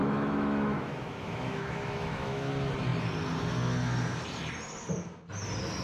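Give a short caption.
Power drill running under load, driving a screw into a wooden wall cupboard.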